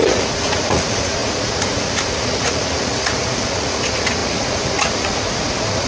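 Soft knock as the metal-and-plastic lid of an Intel NUC mini PC is set down, then a handful of sharp single clicks as cable plugs are pushed into its rear ports, the loudest near the end, over a steady hiss.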